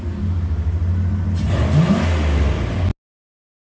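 Loud car engine running, with a short rev that rises in pitch about two seconds in. The sound cuts off abruptly about three seconds in.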